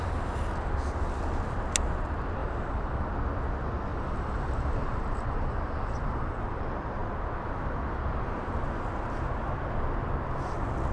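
Steady low rumble of highway traffic on the overpasses overhead, with a single sharp click about two seconds in.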